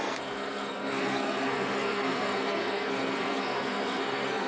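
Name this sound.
test tone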